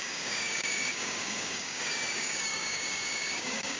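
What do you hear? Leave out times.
High-speed air-turbine dental handpiece with a diamond bur cutting a model tooth: a steady high whine over a hiss, its pitch dipping again and again as the bur bites into the tooth and coming back up as it is eased off.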